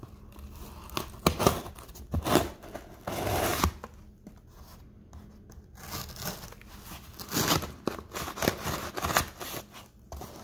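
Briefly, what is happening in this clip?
Packing tape being slit and torn along the seam of a cardboard shipping box, with scraping and crinkling in irregular bursts.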